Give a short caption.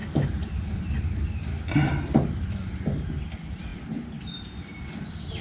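Birds chirping over and over in the background, with scattered sharp clicks and knocks from hands working a fuel line fitting under the truck.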